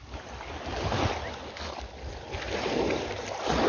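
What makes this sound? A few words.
waves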